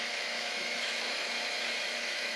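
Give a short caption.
SOSN two-spindle CNC wood lathe turning two wooden balusters at once: the steady noise of the cutters shaving the spinning wood, with a high whine.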